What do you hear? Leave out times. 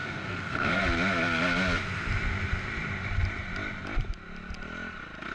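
Honda MX2 motocross bike's engine at race pace, its pitch climbing and dropping repeatedly as the throttle is opened and shut through the corners and gears. Heavy wind buffeting and rattle on the helmet-mounted microphone run underneath.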